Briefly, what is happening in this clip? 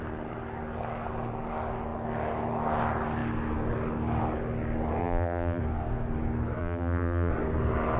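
Cessna O-2A Skymaster's twin piston engines, one pulling at the nose and one pushing at the tail, running hard on a low pass. The engine note drops in pitch as the plane goes by.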